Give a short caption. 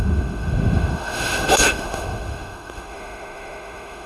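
Two golf shots with Stix clubs, each a single sharp crack of the clubhead striking the ball.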